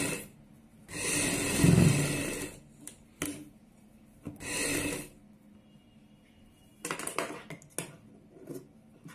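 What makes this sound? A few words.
sewing machine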